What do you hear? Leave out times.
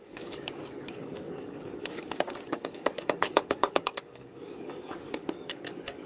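Metal tongs scraping and clicking against freshly cast hot metal pieces and the concrete floor.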